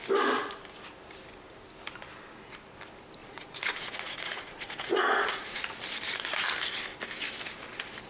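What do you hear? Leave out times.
Origami paper being handled, pinched and creased on a wooden table, making faint rustles and small ticks.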